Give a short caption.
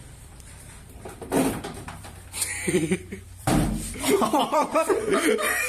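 Knocks and bumps as a microwave oven is lifted off a counter and carried.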